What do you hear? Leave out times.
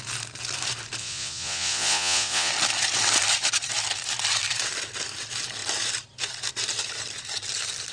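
Aluminium foil crinkling and rustling as it is torn and wrapped around the bone tips of a rack of beef ribs.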